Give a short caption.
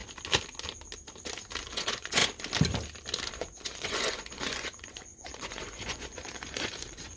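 Clear plastic packaging bags crinkling and rustling as they are handled and unwrapped, with scattered clicks and knocks of hard plastic tube cases and small parts being picked up and set down.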